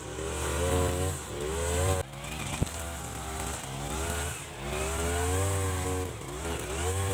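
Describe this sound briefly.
Backpack brush cutter's small engine running while it cuts grass.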